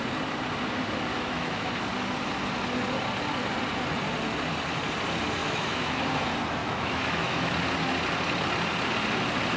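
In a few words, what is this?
fire engine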